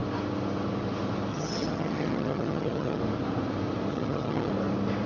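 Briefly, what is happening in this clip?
Steady hum of running workshop machinery.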